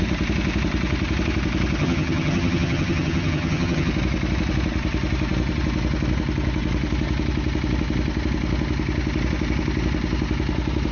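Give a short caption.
Ducati Diavel's L-twin engine idling steadily through its new exhaust.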